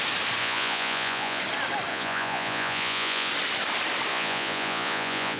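Ocean surf washing in over the sand around the feet, a loud steady rush of shallow breaking wash, with faint voices in the background.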